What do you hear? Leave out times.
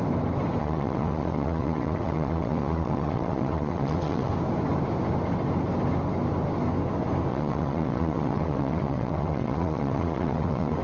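Steady low engine rumble with a faint hum, unchanging in level.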